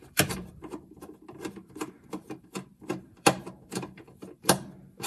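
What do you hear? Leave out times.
A screwdriver turning out the Phillips screws of a top-load washer's shifter switch: irregular small clicks and metallic rattles.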